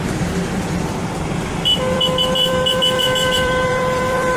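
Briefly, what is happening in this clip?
Roadside traffic noise.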